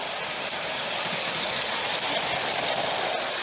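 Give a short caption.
A G-scale model steam locomotive and its freight cars rolling past on the track. It is a steady running clatter that grows louder as the cars pass close, with scattered sharp clicks of wheels over the rails.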